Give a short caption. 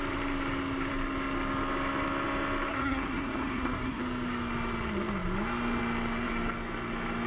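Yamaha sport bike engine running at steady revs under way, heard onboard with the rush of wind. Its pitch sinks slowly over the run.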